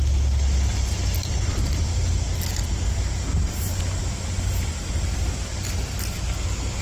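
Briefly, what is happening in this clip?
Footsteps over gravel, shells and dry twigs, with scattered light clicks and crunches.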